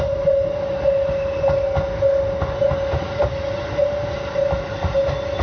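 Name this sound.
level crossing bell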